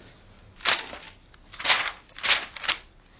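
Pages of a large dictionary being turned: three quick paper rustles, one about half a second in and two more close together around one and a half seconds in.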